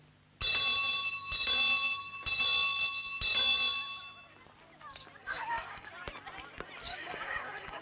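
A school bell rung four times about a second apart, each stroke ringing with the same metallic tones, marking the end of the lesson. After the ringing stops there is a faint murmur of children's voices.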